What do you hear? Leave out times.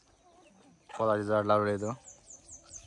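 A flock of free-range chickens clucking faintly.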